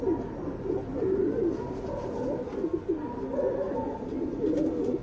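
Domestic pigeons cooing, low warbling coos following one another without a break.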